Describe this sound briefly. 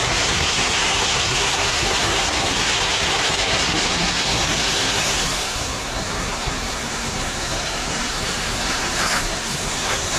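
Small mountain waterfall rushing and splashing right at the microphone, with spray striking the camera.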